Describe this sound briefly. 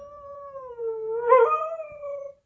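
Siberian husky 'talking': a short rising-and-falling cry.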